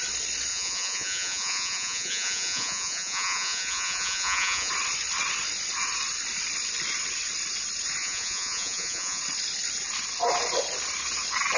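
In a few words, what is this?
frogs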